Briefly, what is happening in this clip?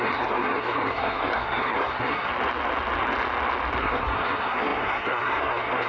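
Steady AM radio hiss and static from an Eton portable radio's speaker, tuned to 950 kHz, with a faint steady high whistle.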